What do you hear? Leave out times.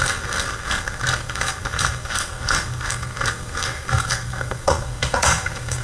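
Screwdriver backing Phillips screws out of the plastic chassis of a Parallax Scribbler 2 robot.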